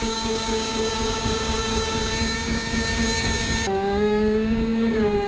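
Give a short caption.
The 1500kv brushless electric motor of a 4S LiPo-powered 1/6 scale RC jet ski, whining steadily at speed over rushing water.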